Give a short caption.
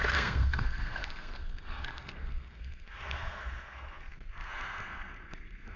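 Seawater splashing and sloshing against a surfboard as a surfer paddles through choppy surf, in irregular splashes, with wind rumbling on the action camera's microphone.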